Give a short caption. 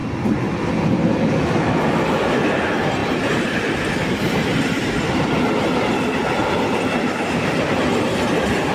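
Container freight train hauled by a Medway E483 (Bombardier TRAXX) electric locomotive running through at speed.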